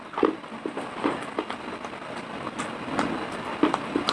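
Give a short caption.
Close-miked crunching and chewing of pieces of a small unglazed clay pot, a dense crackle of gritty clicks.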